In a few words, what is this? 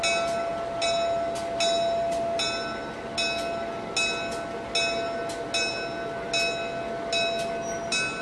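locomotive bell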